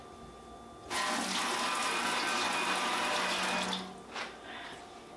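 Water running, starting about a second in and stopping about three seconds later.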